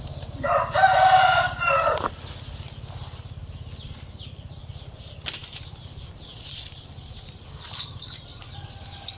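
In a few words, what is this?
rooster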